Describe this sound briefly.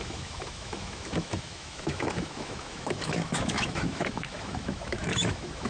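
Irregular knocks, bumps and rubbing on a hollow plastic sit-on-top kayak as someone shifts in the seat, sets the paddle across the cockpit and puts his feet onto the footrests.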